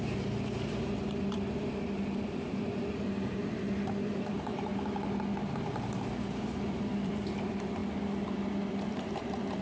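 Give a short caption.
A steady low hum with a whir running under it, with a few faint clicks.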